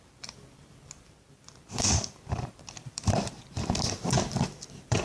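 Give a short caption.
Scissors snipping and plastic packaging crinkling as it is cut open, in irregular sharp clicks and rustles.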